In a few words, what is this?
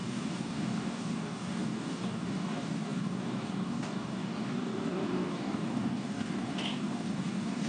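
machinery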